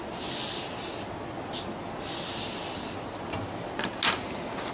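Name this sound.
pen writing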